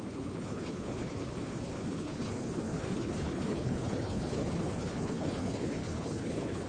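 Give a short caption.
Ocean surf.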